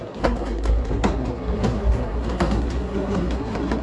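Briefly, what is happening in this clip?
G-scale model electric train, a locomotive and passenger cars, running on the track: a steady run with irregular sharp clicks of wheels over the rail joints and a low rumble.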